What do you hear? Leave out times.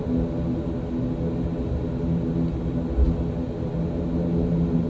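Cabin sound of an ATR 72-600's turboprop engine and propeller running at low power while the aircraft taxis: a steady, even drone with a strong low hum.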